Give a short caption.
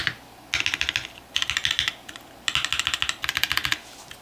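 Continuous fast typing on an Odin Aurora65 mechanical keyboard with a carbon fiber plate and lubed NK Cream switches: a dense run of key clacks.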